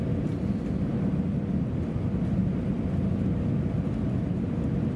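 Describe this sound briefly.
Cabin noise of an Airbus A319-111 on approach, heard from a window seat over the wing: a steady rush of airflow and engine noise with a steady hum on one pitch above it.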